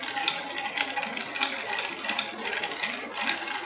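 Ice cubes clinking and rattling in a glass as a cocktail is stirred over lots of ice, giving irregular light clicks about two a second.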